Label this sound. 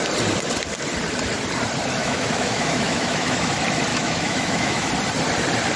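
creek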